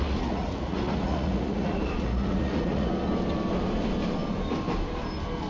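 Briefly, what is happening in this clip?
Diesel railcar heard from the cab on jointed track.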